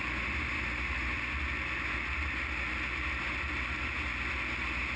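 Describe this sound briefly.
Extra 330 LC aerobatic aircraft in flight, heard from a wing-mounted camera: its six-cylinder piston engine and propeller drone steadily under a loud rush of airflow over the microphone.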